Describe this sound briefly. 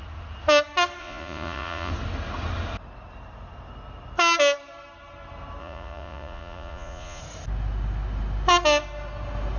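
Short train horn blasts, about seven in all, from several trains approaching station platforms.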